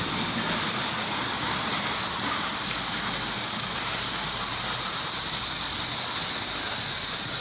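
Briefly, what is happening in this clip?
A steady, high-pitched chorus of insects.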